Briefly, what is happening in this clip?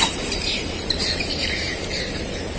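Outdoor ambience of insects trilling steadily at a high pitch, with scattered bird chirps.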